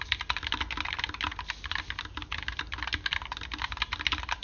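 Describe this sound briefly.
Fast, continuous typing on a Keychron S1 low-profile mechanical keyboard with Gateron Low Profile Red linear switches and LSA double-shot PBT low-profile keycaps: a dense clatter of keystrokes.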